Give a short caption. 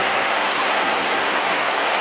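Waterfall rushing: a steady, even hiss of falling water that holds the same level throughout.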